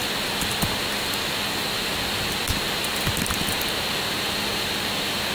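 Steady background hiss with a few scattered clicks of typing on a computer keyboard, one sharper click about two and a half seconds in.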